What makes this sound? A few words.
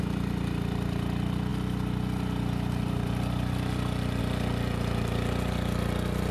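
tiller engine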